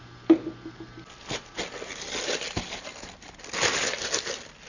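Plastic bags crinkling in irregular bursts as bagged styrofoam plates and cups are handled and pushed into a box, loudest shortly before the end, with one soft knock midway.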